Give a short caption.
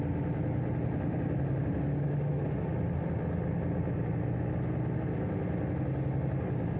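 Mercedes-Benz Citaro city bus under way, heard from inside the cabin: a steady low drone of engine, drivetrain and road noise.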